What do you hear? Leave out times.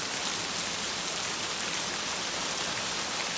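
Steady rain falling, an even, continuous hiss with no let-up.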